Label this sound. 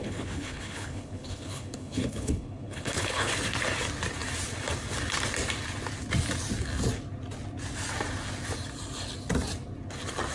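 paper bag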